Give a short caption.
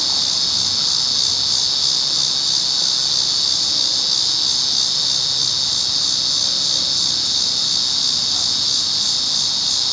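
Steady, high-pitched chorus of insects chirping without a break.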